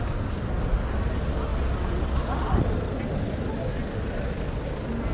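Car engines running as cars crawl slowly along a narrow street, a steady deep rumble with one short rising engine note about two and a half seconds in, over the chatter of passers-by.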